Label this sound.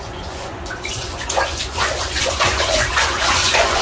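bath water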